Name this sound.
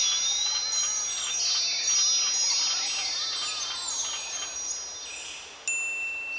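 wind chime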